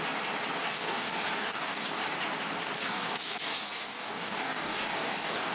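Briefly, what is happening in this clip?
Steady rushing background noise.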